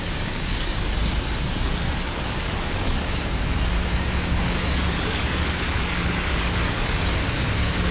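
Traffic on a rain-wet city street: a low hum of car engines under a steady hiss of rain and wet road.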